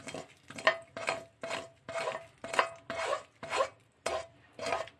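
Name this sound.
spatula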